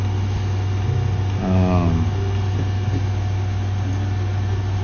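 Steady low hum of a running HP Z420 workstation's cooling fans, with its case open. A person makes a short wordless vocal sound about two seconds in.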